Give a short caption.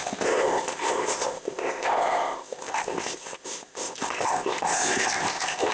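A person eating spicy cup ramen with rice mixed into the broth: repeated wet slurps of broth and noodles from a spoon and chopsticks, with short pauses between mouthfuls.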